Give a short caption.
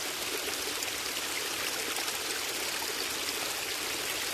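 Steady rush of running water, like a flowing stream, keeping an even level throughout.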